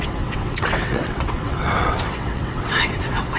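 A kitchen knife cutting red pepper on a ceramic plate: a few light clicks of the blade against the plate.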